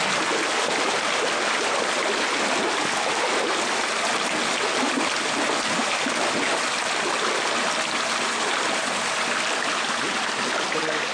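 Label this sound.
flowing water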